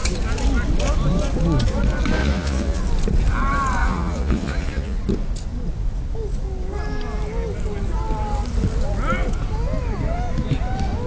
The Old Market, Hereford, UK - sequence
A sequence of sounds captured during a walk in the city centre of Hereford. I start in the Old Market, then to the High Road shopping area, through the Cathedral and finally Bishop's Mradow and King George V Playing fields.
MixPre 3 with 2 x Rode NT5s
West Midlands, England, United Kingdom, 1 April